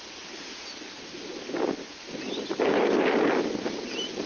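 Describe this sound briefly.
Distant voices of players and spectators on an open football field.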